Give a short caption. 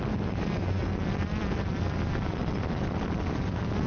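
Electric motors and propellers of a small camera drone, heard up close from the camera it carries: a steady buzzing hum with wind rush.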